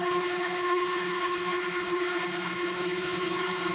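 DJI Mavic Mini drone hovering in place, its four propellers and motors giving a steady whine with several constant pitches. The motors have motor caps fitted and are running evenly, with no vibration.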